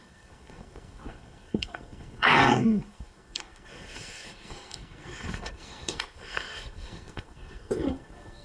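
A man clears his throat loudly, with a cough-like rasp, about two and a half seconds in, just after gulping cola from a can. Softer wet, sticky sounds and small clicks of eating rice by hand follow, with a short grunt near the end.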